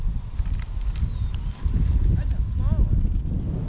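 A steady high insect chorus trilling continuously over a low rumble of wind on the microphone, with a few faint clicks.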